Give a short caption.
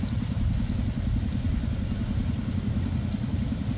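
Steady low drone of an engine running, with a few faint ticks above it.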